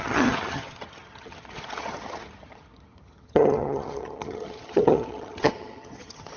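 Plastic packaging rustling as a bubble-wrapped exhaust section is handled, then three sharp knocks with a short ring as the part and its cardboard-tube end caps are set down on a concrete floor, the first knock the loudest.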